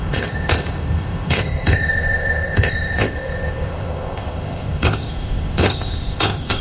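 A hen pecking the metal bars of a toy xylophone: about a dozen irregularly spaced struck notes, each a sharp tap followed by a short ring, with one note ringing on for about two seconds. The hen starts clucking right at the end.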